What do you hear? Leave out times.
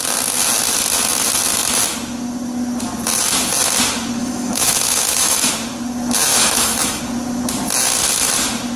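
A MIG welder laying short stitch welds on a steel truck frame.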